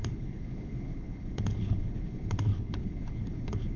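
A few faint clicks of a computer mouse, mostly in quick pairs, over near silence.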